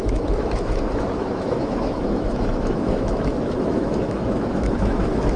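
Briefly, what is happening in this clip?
Ride-on miniature live-steam locomotive and its riding cars running along the track: a steady rumble of wheels on rail with many small clicks. A hiss.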